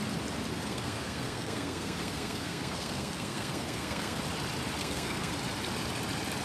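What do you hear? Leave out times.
Fish pond's water feature running: a steady, even rush of splashing water.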